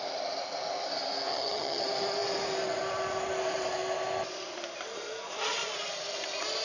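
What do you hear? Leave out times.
Xinlin X181 Navgator X6 quadcopter's motors and propellers whining close up, the pitch wavering as the throttle changes.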